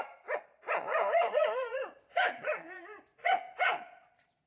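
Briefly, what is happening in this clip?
Dog barking repeatedly at close range, with longer wavering whines mixed in; the calls come in short runs with gaps between them.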